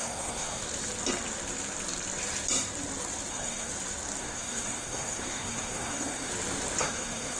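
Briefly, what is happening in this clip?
Thick paneer masala sizzling in a metal kadai while a metal spatula stirs it, with a handful of short knocks and scrapes of the spatula against the pan.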